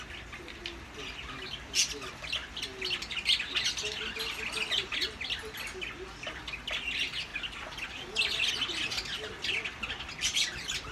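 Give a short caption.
Birds chirping and squawking on and on, with a few sharp clicks now and then.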